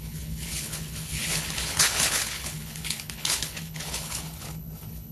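Sheets of paper rustling and crinkling as they are handled and spread out, loudest around the middle, over a steady low hum.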